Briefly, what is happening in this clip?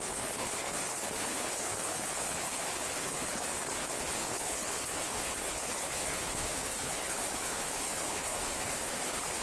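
Heavy rain falling steadily on foliage and a paved lane: a dense, even hiss of drops that holds unchanged throughout.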